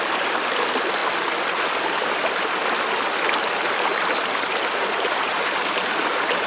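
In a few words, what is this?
stream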